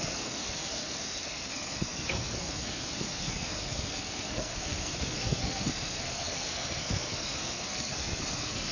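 Berry automatic car wash machine spraying water over a car while its side brushes spin: a steady rushing hiss of spray, which strengthens just after the start and then holds even.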